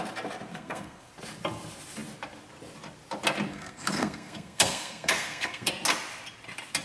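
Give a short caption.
A wrench and metal parts inside a car door: irregular clicks, knocks and scrapes as a nut on the power window regulator mount is tightened by hand in a cramped space.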